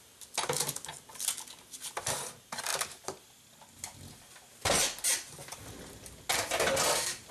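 Clatter and knocks of a die-cutting machine's cutting plates and die being pulled apart and set aside on a table, with a sharp knock about four and a half seconds in. This is followed by paper rustling as the die-cut sheet is handled.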